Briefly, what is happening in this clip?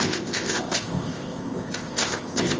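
A deck of tarot cards being shuffled by hand, hand over hand. The cards slap and click against each other in quick, irregular snaps.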